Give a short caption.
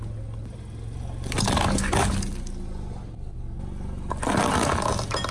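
Car tyre crushing blocks of ice with fruit frozen inside.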